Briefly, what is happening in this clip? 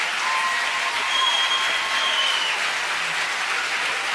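Concert audience applauding steadily, with scattered short, high-pitched whistles over the clapping.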